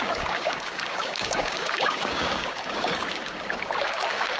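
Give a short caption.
Small waves lapping on a stony lakeshore under light wind, with a spinning reel being wound in to retrieve a lure and a few small clicks.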